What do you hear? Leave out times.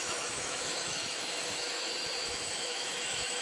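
DSHitech R7 Edge electric edge grinder running steadily, its grinding head abrading epoxy coating off the concrete floor along a wall edge: a constant loud grinding noise with a faint steady whine.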